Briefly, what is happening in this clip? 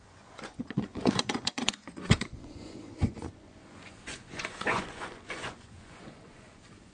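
Camera gear being packed into a padded camera backpack: capped lenses set into the divided compartments, making several clusters of clicks, knocks and fabric rustling.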